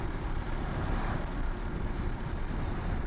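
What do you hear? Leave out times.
Riding noise from a moving motorcycle, heard from the rider's position: a steady, dense low rumble of wind and road that covers the engine.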